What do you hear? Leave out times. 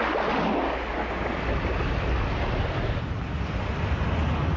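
Ocean surf washing onto a sandy beach.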